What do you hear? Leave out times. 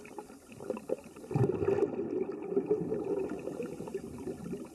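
Scuba diver breathing through a regulator underwater.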